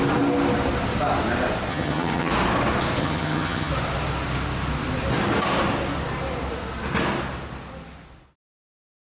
Mitropoli, Corfu, Greece - Mitropoli Square - Πλατεία Μητρόπολης
Locals are talking while street constructions are taking place near them.
Kerkira, Greece, 1 April 2019